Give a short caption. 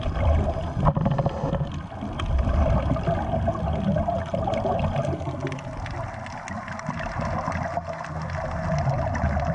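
Scuba diver breathing underwater through a regulator, heard underwater.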